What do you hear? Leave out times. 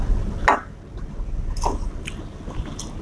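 Fingers squishing rice and curry together on a steel plate.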